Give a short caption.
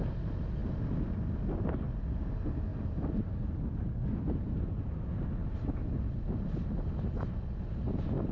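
Wind buffeting the microphone: a steady low rumble throughout, with a few faint knocks scattered through it.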